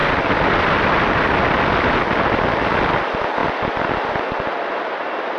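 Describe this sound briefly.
Loud, steady rush of air over an on-board camera on a Multiplex FunJet Ultra 2 electric pusher jet in fast flight, with a faint steady whine from the motor and propeller.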